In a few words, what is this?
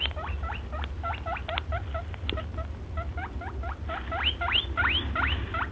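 animal squeaks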